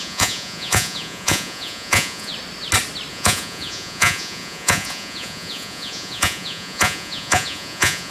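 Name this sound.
machete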